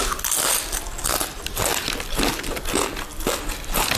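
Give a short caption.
Close-miked crunching and chewing of Balaji potato chips, a steady run of sharp crisp crunches.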